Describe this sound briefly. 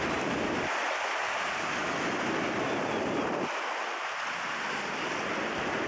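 Sea surf washing against a rocky shore, a steady hiss that swells and eases, with gusts of wind rumbling on the microphone.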